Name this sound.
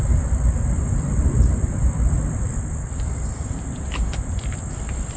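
cricket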